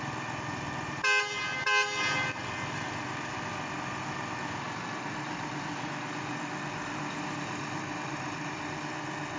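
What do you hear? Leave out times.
Truck-mounted concrete boom pump's engine and hydraulics running steadily as the boom unfolds.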